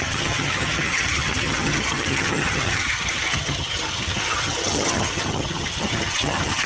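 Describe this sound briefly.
Mountain bike riding over a dirt and sand track: a steady rushing of tyres and wind on the microphone, with a low rumble and a few sharp louder knocks scattered through.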